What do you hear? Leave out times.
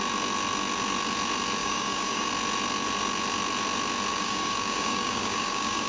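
Condensing unit's condenser fan motor running at close to full speed under its fan speed controller, with the condenser blocked to push the head pressure up, along with the compressor. A steady high whine runs through the sound.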